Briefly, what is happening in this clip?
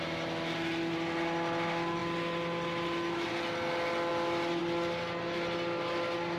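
Tractor engine powering a silage chopper (chaff cutter) that is cutting green fodder: a loud, steady, pitched running hum.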